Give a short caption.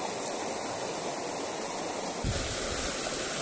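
Steady rush of fast-flowing river water.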